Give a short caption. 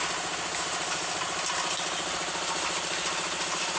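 Vial powder filling, stoppering and capping machine running: a steady mechanical hum with occasional faint ticks as the vial turntable and stations cycle.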